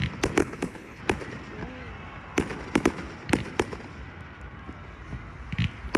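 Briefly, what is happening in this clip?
Aerial fireworks shells bursting overhead: sharp bangs, often several in quick succession, with short gaps between volleys.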